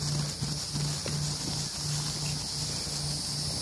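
A horse trotting on grass, its hoofbeats faint and muffled, under a steady high-pitched buzz of insects.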